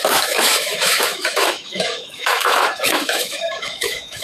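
A cardboard box being opened and its clear plastic tray slid out, making a quick run of crackles and scrapes with several sharp strokes.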